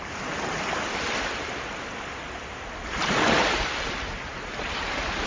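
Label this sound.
ocean waves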